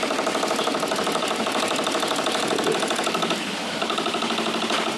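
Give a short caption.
Drive of a CNC steam bender turning its toothed ring to twist a steamed wood strip.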